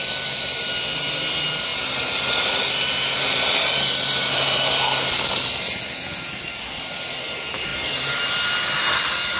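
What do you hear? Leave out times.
Miele vacuum cleaner running steadily with a whine, its floor head pushed back and forth over tile, scraping along and sucking up dry plant debris.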